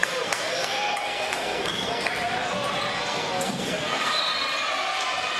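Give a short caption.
Basketball bouncing on a hardwood gym floor during play, among the echoing voices of players and spectators in the gymnasium.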